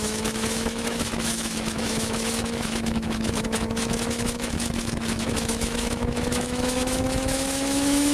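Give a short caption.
Benelli 600i inline-four engine running at steady highway speed, its note rising and falling gently with the throttle over a constant rush of wind and road noise.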